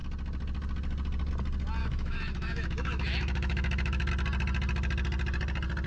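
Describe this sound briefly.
Small fishing boat's engine running steadily under way, a loud low drone.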